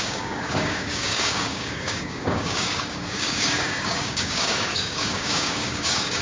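Hand tools scraping and dragging through wet cement concrete as it is spread and levelled, in irregular strokes.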